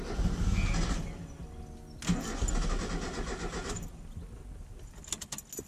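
Starter motor cranking a Mazda MX-5's four-cylinder engine twice, each try lasting a second or two; the engine turns over but never fires because the fuel pump is cut off by a kill switch. A few light clicks follow near the end.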